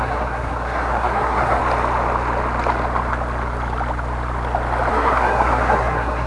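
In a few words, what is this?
water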